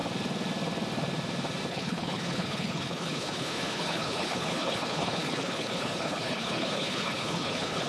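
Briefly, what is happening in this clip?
Helicopter turbine and rotor noise heard from inside the cabin, loud and steady, with a thin steady high whine over it, as the helicopter descends to land.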